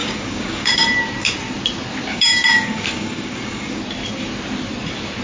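A steel serving spoon clinking against ceramic dishes: a sharp ringing clink about a second in and a few more around two and a half seconds in. After that only faint background.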